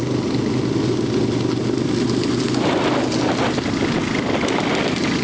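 An ATV engine running steadily while riding, with wind buffeting the microphone. About two and a half seconds in, crackling from the burning sugarcane close by joins it.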